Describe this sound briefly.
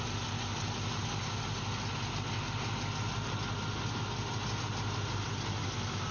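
Fiat 480 tractor's three-cylinder diesel engine running steadily, with a faint whine that drifts slowly up and down in pitch.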